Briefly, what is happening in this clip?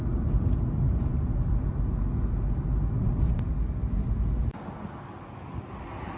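Car road and engine noise heard from inside the cabin while driving.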